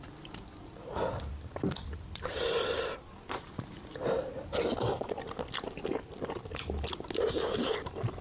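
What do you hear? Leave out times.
Close-miked chewing and wet lip-smacking of spiced sheep's-head meat, with irregular sharp clicks and squelches as the meat is pulled apart by hand.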